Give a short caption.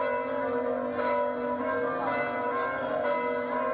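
Church bells ringing continuously, several bells sounding together in a steady, overlapping peal.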